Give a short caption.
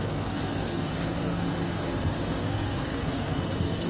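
Mitsubishi Heavy Industries VRF air-conditioning outdoor units running: a steady fan whoosh with a compressor hum and a faint high whine.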